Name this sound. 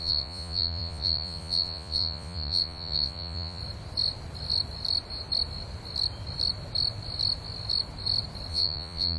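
cricket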